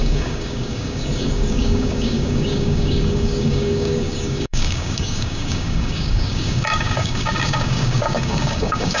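Outdoor background noise with faint high bird chirps. Partway through, a few sharp clicks and clatters come in, the sound of a steel cooking pot and utensils being handled.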